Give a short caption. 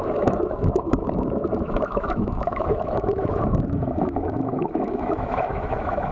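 Underwater noise from a camera submerged in the sea: a steady, dense rushing and gurgling of moving water.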